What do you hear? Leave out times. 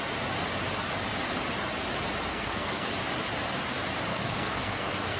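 Steady rain falling on broad tree leaves: a dense, even hiss of drops pattering on foliage, with no let-up.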